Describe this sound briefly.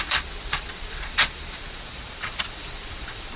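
Small toggle switches on an Altair 8800 front panel being flicked by hand: a few sharp clicks at irregular spacing.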